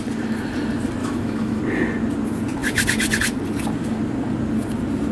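Soft rubbing and handling noises over a steady low hum, with a quick run of light clicks about three seconds in.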